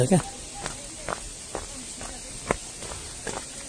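Footsteps on a dirt path, a faint step about every half second, after a short laugh at the start.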